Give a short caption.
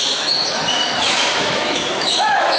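Basketball game in a large gym: the ball bouncing on the court amid a steady mix of players' and spectators' voices and shouts, louder in bursts.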